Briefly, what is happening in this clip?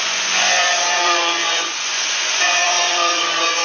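A handheld power cutting tool running loaded as it cuts the sheet-metal floor of a Jeep TJ's body tub from underneath, with a steady high-pitched whine that wavers and sags in pitch as the cut bears down.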